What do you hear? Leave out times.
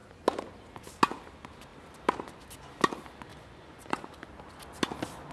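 Tennis rally on a hard court.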